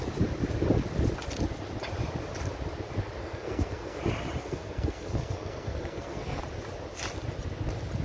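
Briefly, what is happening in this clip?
Wind buffeting the microphone in uneven gusts, a low rumble that swells and fades. Scattered crunches of footsteps on dry leaves and twigs run through it.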